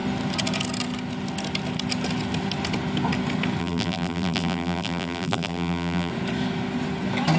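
Heavy diesel engine idling steadily, with light clicks and knocks scattered over it.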